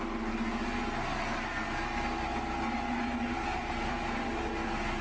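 Diesel engine of a Caterpillar CS533E single smooth-drum vibratory soil compactor running, a loud steady drone with a constant pitch.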